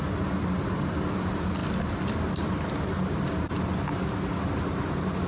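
Steady low mechanical hum, with a few faint light clicks as a paint tin and plastic mixing cup are handled.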